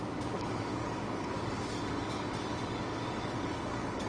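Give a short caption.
Steady engine drone and tyre noise on a wet road, heard from inside the cab of a moving vehicle.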